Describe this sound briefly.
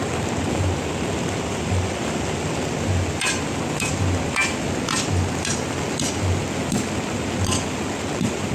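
Steady hiss of rain.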